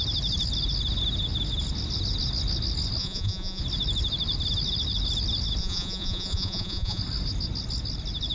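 Chorus of singing insects in the summer grass: rapid pulsing trills at a high pitch. One trill runs continuously; a slightly lower one comes and goes in phrases of a couple of seconds. A steady low rumble lies underneath.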